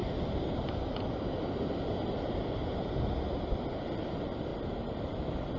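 Ocean waves breaking and washing over a rock ledge, a steady rushing with wind buffeting the microphone.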